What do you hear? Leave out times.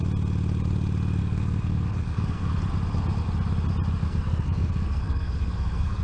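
Motorcycle engine running with a steady low note at about 25 mph, heard through a microphone inside the crash helmet, with wind rush over it.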